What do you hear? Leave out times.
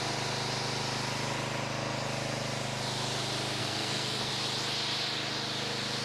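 Pressure washer running, its motor and pump humming steadily under the loud hiss of the spray gun's water jet, rinsing foam off a car.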